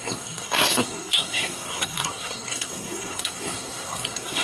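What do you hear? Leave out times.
Close-up mukbang eating sounds: chewing and lip smacks, with small clicks and rustles as fingers work rice and chicken curry on a banana-leaf-lined plate.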